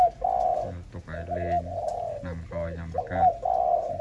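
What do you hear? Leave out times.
Spotted dove cooing in repeated phrases of short, low notes, with brief pauses between phrases.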